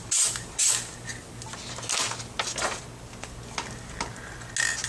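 Aerosol spray-paint can hissing in short bursts: two quick sprays in the first second, then a fainter one about two seconds in and another near the end.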